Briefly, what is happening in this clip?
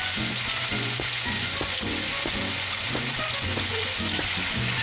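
Whole yellowback sea bream and sliced garlic sizzling in hot oil in a pot, with a spatula stirring and scraping.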